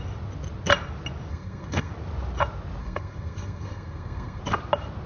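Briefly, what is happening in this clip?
Forged hatchet blade biting and shaving into a piece of bog oak on a chopping block.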